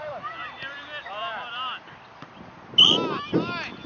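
Children's high-pitched voices calling and shouting across an open playing field, with a louder burst of shouting about three seconds in.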